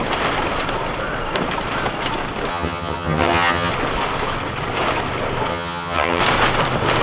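Dry palmyra palm fronds rustling as a tapper moves among them at the crown of the tree, in louder bursts about three seconds in and again near the end.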